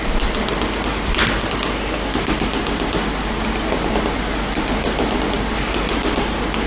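A pen tip tapping and stroking on a touchscreen board, giving an irregular run of light clicks as short dashes are drawn one after another.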